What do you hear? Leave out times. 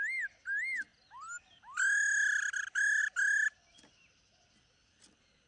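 Black-throated laughingthrushes singing.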